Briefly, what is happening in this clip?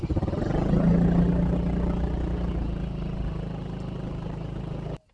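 Motorcycle engine and riding noise while riding along at low speed.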